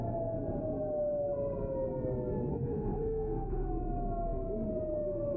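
Seoul Metro 8000 series GEC Alsthom GTO-thyristor VVVF inverter and traction motors whining in several tones that fall steadily in pitch as the train slows under electric braking, over the rumble of wheels on rail.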